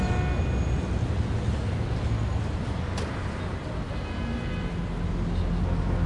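Street traffic: a steady low rumble of cars, with a low hum coming in about two-thirds of the way through.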